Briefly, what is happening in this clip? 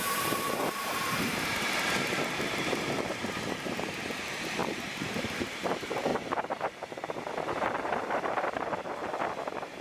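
Freight train of tank wagons hauled by an electric locomotive passing close by, a continuous rolling rumble.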